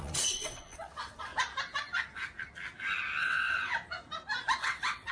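A person laughing in short, rapid bursts, with a high-pitched squeal of laughter in the middle; it cuts off abruptly near the end.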